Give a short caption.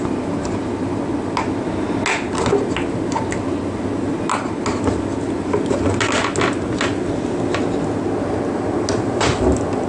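Small, irregular clicks and snaps of a plastic hook and rubber loom bands against the plastic pegs of a bracelet loom as bands are lifted and pulled over the pegs.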